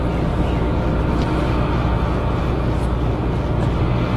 Soundscapes > Indoors
Working at office with open window
ambiance, click, computer, keyboard, mouse, office, typing